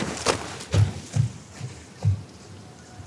Sound effects > Human sounds and actions
walking fast mono
Fast walking in the forest in mono
walk, fast, forest